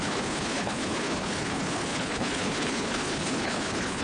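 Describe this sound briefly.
Motorcycle riding at expressway speed: steady wind and road noise on the microphone of a handlebar-mounted dash camera, with a low engine drone underneath.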